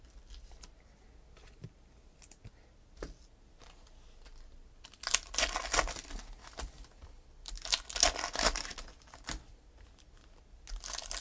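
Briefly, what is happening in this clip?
Foil trading-card pack wrappers being torn open and crinkled by hand.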